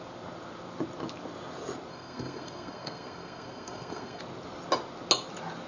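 Knives and forks clicking and scraping on ceramic dinner plates as food is cut, with soft chewing between; the sharpest clinks come about four and a half seconds in.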